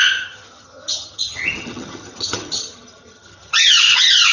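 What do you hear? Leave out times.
Green parakeets screeching: six loud bouts of harsh, rapid squawks, each a quick run of repeated calls, with softer clicks and rustling between bouts.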